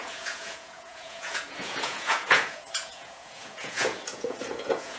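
Light clicks and clinks of kitchenware being handled on a counter, about a dozen scattered knocks. Near the end a hand takes hold of a glass salt jar.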